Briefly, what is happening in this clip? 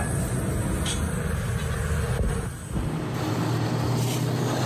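Oxy-fuel gas cutting torch flame hissing steadily as it works on steel plate.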